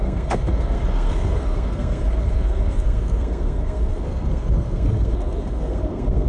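Skateboard wheels rolling on asphalt: a steady low rumble mixed with wind on the microphone, with one sharp click about half a second in.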